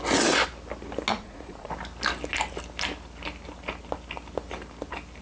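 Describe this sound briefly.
Close-miked eating: bites of a rice ball and a cheese-filled hamburger steak, with wet chewing clicks throughout and three louder bursts spread across the stretch.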